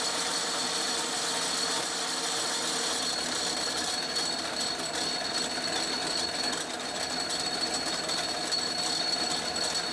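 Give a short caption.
Atlas metal lathe running steadily under power feed on a thread-cutting pass, a single-point tool cutting an internal thread in a steel bore. The running makes an even mechanical noise with a steady high tone.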